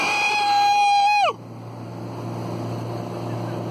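A person's long, high-pitched cheering yell, held for about a second and a half and dropping away at the end. It gives way to the ski boat's engine running steadily under water and wind noise.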